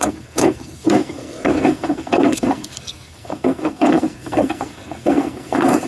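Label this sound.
spoon and pan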